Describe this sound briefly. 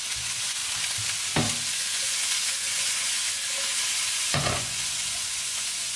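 Stir-fry vegetables sizzling steadily in a hot stainless steel sauté pan.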